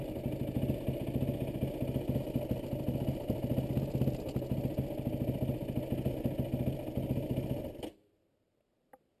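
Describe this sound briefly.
Yamaha WR450F's single-cylinder four-stroke engine running as the bike is ridden.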